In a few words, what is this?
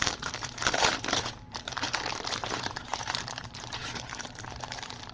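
plastic wrapper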